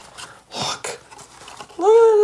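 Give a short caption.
A man muttering and whispering under his breath in a small room.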